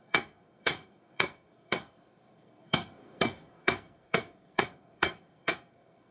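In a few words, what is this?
hammer on anvil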